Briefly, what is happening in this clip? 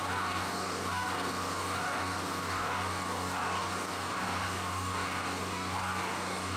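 Engine of a heavy hydraulic grab rig running steadily with a deep hum.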